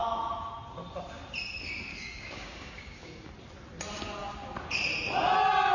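Indoor badminton rally: sneakers squeaking on the court mat, and two sharp racket hits on the shuttlecock about a second apart, two-thirds of the way through. Players' voices are heard at the start and again near the end.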